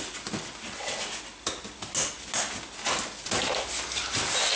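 Backpack compression straps and buckles being handled: several sharp clicks about half a second apart amid fabric rustling, then a longer rasp that grows louder near the end as webbing is pulled.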